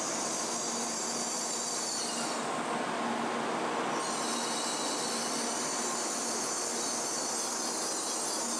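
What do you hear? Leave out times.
Shinkansen train pulling slowly out along the platform: a steady rumble of the cars and running gear.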